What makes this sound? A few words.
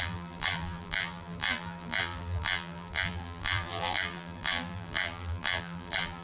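metronome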